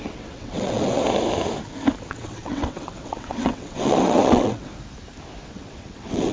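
A horse breathing hard through its nostrils right at the microphone: two long breaths about three seconds apart, with small clicks of hay being chewed in between.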